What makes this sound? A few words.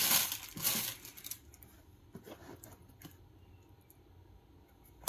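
tissue paper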